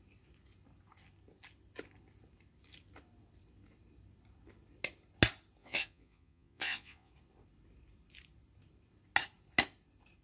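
A person eating chicken biryani close to the phone's microphone: quiet chewing broken by sharp clicks and crunches, a run of them about halfway through and two more near the end.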